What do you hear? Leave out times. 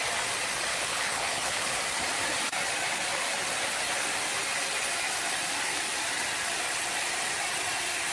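Horizontal band sawmill running and cutting through a large timber beam, making a steady, loud hissing noise.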